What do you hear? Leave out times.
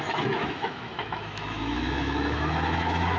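Caterpillar D6R XL crawler dozer's diesel engine working under load.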